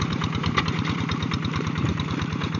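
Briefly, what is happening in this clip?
Kubota RD85 single-cylinder diesel engine of a two-wheel hand tractor running steadily under load in a flooded rice paddy.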